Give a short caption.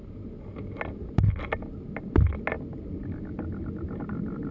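Creek water heard underwater.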